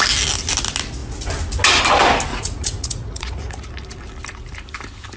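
Foil lid being peeled off a small plastic yogurt cup: crinkling and tearing with many small clicks, loudest about one and a half seconds in, then fading.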